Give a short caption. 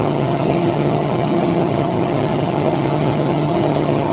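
Interior of an MTR Metro-Cammell electric train standing with its doors closed: a steady hum from the onboard equipment, with several held tones.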